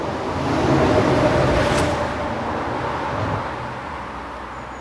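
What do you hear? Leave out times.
A vehicle passing by.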